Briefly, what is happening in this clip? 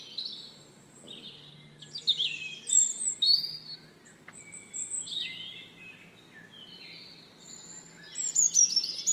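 Several wild birds singing and chirping together in quick, high, overlapping phrases, with a few fast falling whistles.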